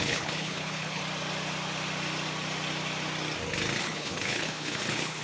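Small engine of a homemade band sawmill running steadily, turning the band wheels. About three and a half seconds in, its speed dips and wavers briefly before settling again.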